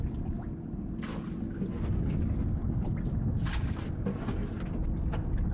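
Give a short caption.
Wind buffeting the microphone over a steady low engine hum from a small fishing boat.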